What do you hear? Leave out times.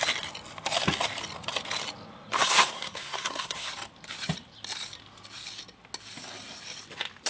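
Steel jointing iron scraping and pressing sandy, earth-moist trass-cement mortar off a metal hawk into the joints of a slate rubble wall.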